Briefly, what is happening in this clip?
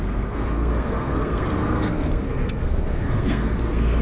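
A car driving.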